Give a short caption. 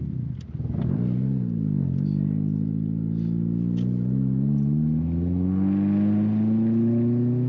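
Built 1.8T four-cylinder turbo engine under hard acceleration.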